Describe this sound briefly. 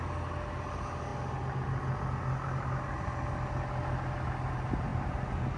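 John Deere 6615 tractor's diesel engine idling steadily.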